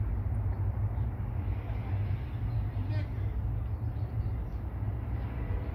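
Steady low rumble of the city outdoors, with faint distant voices and a brief high chirp about three seconds in.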